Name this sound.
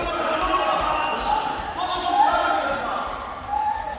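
ball bounce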